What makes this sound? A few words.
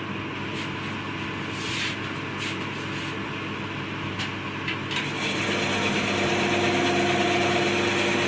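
bandsaw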